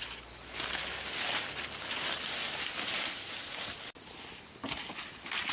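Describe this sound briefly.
A continuous high-pitched insect chorus with several steady pitches, over scattered rustling and snapping of leaves and plant stems being handled.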